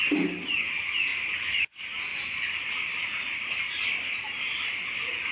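Chickens in a poultry shed: a dense, steady chorus of many short, high peeping calls, with a lower cluck just under a second in. The sound cuts out for an instant about two seconds in.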